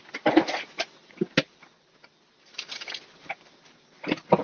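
Irregular light clicks, taps and rustles of gloved hands handling a plastic brake-bleeder bottle and its hoses.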